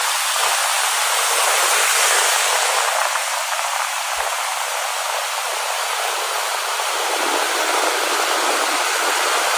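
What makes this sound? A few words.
surf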